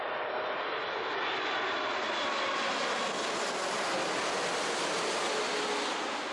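Boeing 747 freighter's four jet engines passing low overhead on landing approach, gear down. A loud jet noise builds to a peak in the middle and fades toward the end. Faint engine whine tones slide down in pitch as the aircraft goes by.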